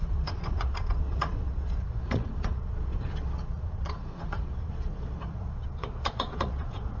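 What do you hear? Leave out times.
Wrench working a rear brake caliper bracket bolt: a run of light, irregular metal clicks and ticks.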